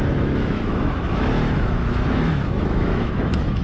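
Strong wind buffeting the microphone over a motorcycle riding slowly, a steady low rumble.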